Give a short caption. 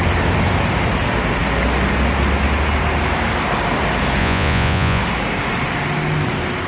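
Congested, slow-moving car traffic passing at the roadside: a steady mix of engine hum and tyre noise from a queue of cars creeping along.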